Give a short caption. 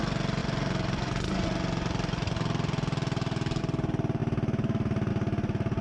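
Mini bike's small single-cylinder engine running under throttle while riding, its pitch rising and falling as the throttle is opened and eased off.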